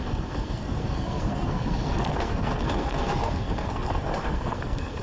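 Mountain bike rolling fast down a dirt forest trail: a steady low rumble of tyres on dirt and wind on the microphone, with scattered clicks and rattles from the bike over roots and stones, a sharper knock near the end.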